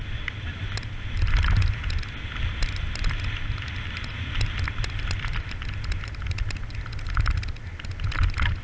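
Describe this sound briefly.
Mountain bike riding fast over a bumpy grass track, heard from an action camera on the rider: wind on the microphone, a constant low rumble from the ground, and the bike's frequent rattles and clicks.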